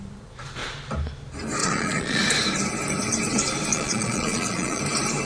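Bathroom sink tap running, water splashing over a dachshund's paws held under the stream. It starts about one and a half seconds in, after a couple of faint knocks, and then runs steadily.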